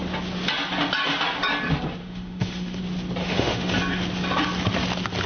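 Black plastic garbage bag rustling and crinkling as it is handled and pulled from a refrigerator, in two long stretches. A steady low hum runs underneath.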